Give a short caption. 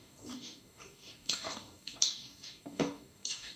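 Close-up chewing of a mouthful of rice and fish curry eaten by hand.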